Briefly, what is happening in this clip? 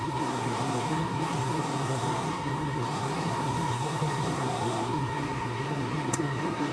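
Wood lathe running at about 2,600 rpm with a steady whine, while a skew chisel shaves a glued pen blank wrapped in rubber bands. A high cutting hiss comes and goes as the chisel is pushed into the blank and drawn back.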